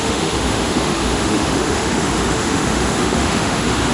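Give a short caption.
A river rushing steadily, slowly growing a little louder.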